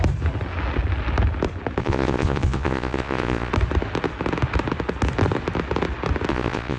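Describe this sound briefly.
Aerial fireworks bursting in rapid, overlapping succession.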